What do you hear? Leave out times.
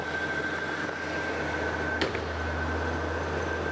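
A 1972 Chevrolet Corvette's small-block 350 V8 with headers and dual exhaust idling steadily.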